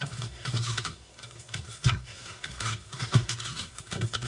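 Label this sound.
chisel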